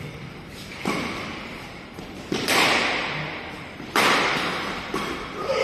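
Badminton rackets striking the shuttlecock in a doubles rally: four sharp hits about a second and a half apart, each echoing in a large indoor hall.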